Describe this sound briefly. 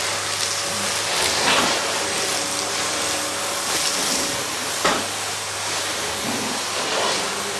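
Bosch Series 2 bagged vacuum cleaner running steadily, its hose nozzle sucking crumbs off a fabric couch cushion: a constant hiss over a steady motor hum.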